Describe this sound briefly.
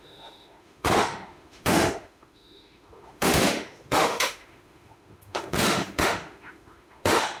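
A '12 star' multi-shot aerial firework firing its glowing green stars one after another.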